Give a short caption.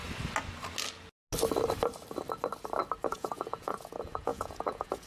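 Hand-turned granite stone grinder (attukal): the stone pestle rolls round the granite mortar, crushing shallots, tomato and green chilli.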